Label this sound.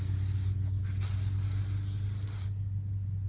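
hose spray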